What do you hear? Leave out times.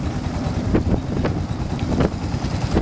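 Small engine of a long-tail boat running steadily at speed, with spray and water rushing along the hull and frequent crackles of wind on the microphone.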